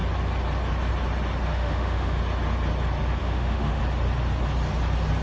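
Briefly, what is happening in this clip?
A dashboard warning buzzer sounds a steady high beep.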